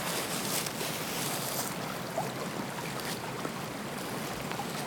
Unnamed Road, Pont-de-Montvert-Sud-Mont-Lozère, France - SoundWalk in Forest Lozère 2020
Janvier 2020 - Lozère
SoundWalk forest winter river and wind in the summits
ORTF DPA 4022 + Rycotte + PSP3 AETA + edirol R4Pro
7 January 2020, 15:15